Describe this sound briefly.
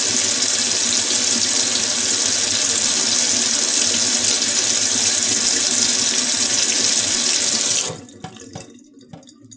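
Kitchen sink tap running steadily at full flow, water streaming into the sink.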